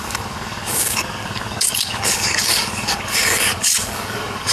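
Close-up mouth sounds of someone eating cooked frog with his fingers: wet chewing, lip-smacking and finger-sucking, with short sharp smacks around two seconds in and just before four seconds.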